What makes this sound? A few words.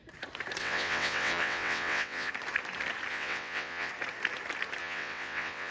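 applause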